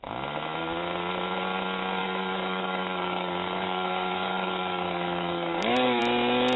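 Two-stroke glow-fuel model airplane engine catching on a hand flip of the propeller and running steadily at high speed. About five and a half seconds in its pitch rises and it holds at a higher speed.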